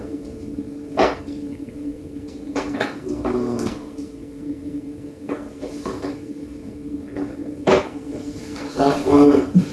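A few sharp clicks and knocks, the loudest about a second in and about seven and a half seconds in, over a steady low hum, with brief faint voice sounds near the middle and just before the end.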